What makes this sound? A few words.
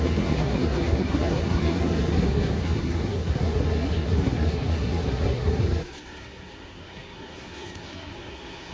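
steam train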